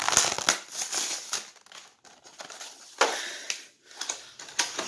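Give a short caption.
Action-figure packaging being torn open by hand: cardboard card and clear plastic blister tray crackling and crumpling in several bursts with short pauses between them.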